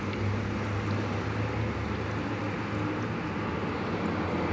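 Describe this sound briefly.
Steady splash of water pouring and running into a shallow fish tub.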